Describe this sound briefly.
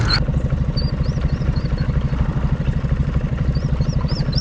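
Boat outboard motor running steadily with an even low pulse, pushing a small aluminium boat while trolling.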